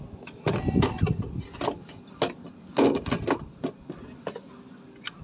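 Hands handling the plastic parts of an electric water heater: irregular clicks and knocks, clustered about half a second in and again around two and a half seconds in, then a few single clicks.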